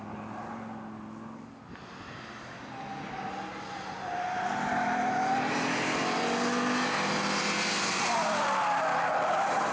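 Audi 90 quattro B2's five-cylinder engine revving up and down as the car slides sideways through a bend on wet tarmac, with tyre skidding noise. It gets louder about halfway through as the car passes closest, then eases off near the end.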